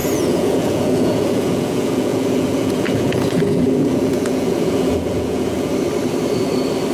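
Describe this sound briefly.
Steady running noise of a passenger train heard from inside the carriage: the low rumble of wheels on the rails. A few faint, short high squeaks and clicks come through now and then.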